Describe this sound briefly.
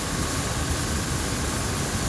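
Steady rushing noise of a running 10-ton recirculating paddy rice dryer, with a low hum underneath.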